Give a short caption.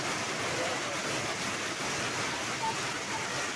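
Heavy rain falling steadily onto corrugated tin roofs and pouring off the roof edges.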